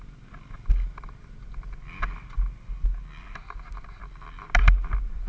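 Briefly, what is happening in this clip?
SSR150 pit bike's single-cylinder four-stroke engine running at low speed, heard through a helmet-mounted camera with a deep rumble of wind and jolting on the microphone.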